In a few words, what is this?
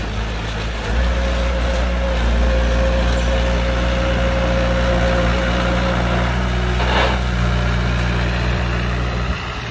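diesel engine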